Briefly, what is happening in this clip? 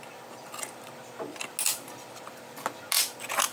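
Irregular light clicks and taps of crimped wire terminals and insulated leads being handled and set down against a wooden bench and the inverter board, over a faint steady hum.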